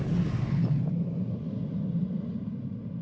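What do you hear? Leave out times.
Passenger train passing close by on the track.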